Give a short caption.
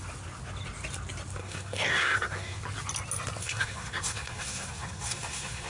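Two dogs, a husky and a small fluffy white dog, play-wrestling: panting and scuffling.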